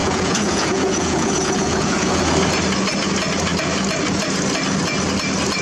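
Heavy hydraulic excavators' diesel engines running steadily.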